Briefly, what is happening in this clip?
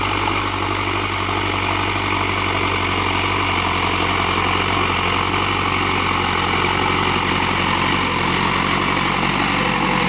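Zetor 7745 diesel tractor engine running steadily under load while pulling a plough, growing louder as the tractor draws near.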